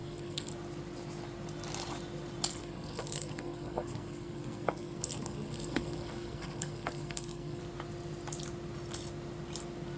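Close-miked wet eating sounds: chewing and mouth clicks, then fingers tearing a luchi (puffed fried flatbread) and squishing it into curry on the plate. Scattered sharp clicks throughout, two of them louder, about two and a half and five seconds in.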